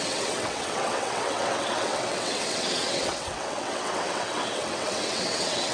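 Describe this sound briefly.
A Numatic Hetty and a Miele bagged cylinder vacuum cleaner running together with a loud, steady suction rush.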